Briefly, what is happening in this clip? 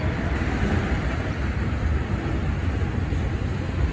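Dennis Eagle Elite 6 garbage truck's diesel engine running with a steady low rumble as it creeps along the street.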